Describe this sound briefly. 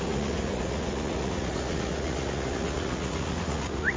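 Steady hum of milking-parlor machinery and a cooling fan running.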